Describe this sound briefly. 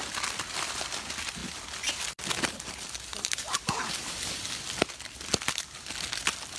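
Plastic snack-cake wrappers crinkling and rustling steadily as many macaques grab, handle and tear at the packets.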